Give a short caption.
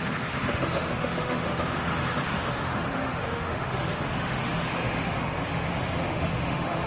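ATR 72 turboprop engines running at taxi power as the aircraft rolls slowly onto the runway, heard from a distance: a steady drone with a low hum under it.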